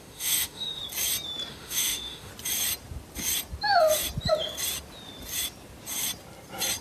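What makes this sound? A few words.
dog brush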